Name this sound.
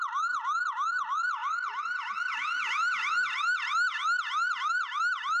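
siren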